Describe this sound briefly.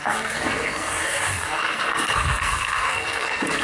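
Chicken pieces frying in hot oil in an aluminium karahi, a steady sizzling hiss, with a few short knocks as a wooden spoon scrapes and lifts the pieces against the pan.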